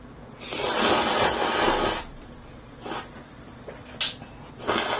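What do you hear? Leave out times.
A person slurping jjamppong noodles into the mouth.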